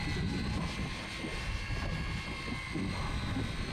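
Electric deep-drop fishing reels whining steadily as they winch lines and fish up from depth, several tones drifting slightly in pitch.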